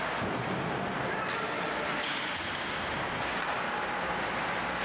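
Ice hockey play in an indoor rink: sharp knocks and clacks of sticks, puck and boards over a steady din of spectators' voices, with the sharpest knock about three and a half seconds in.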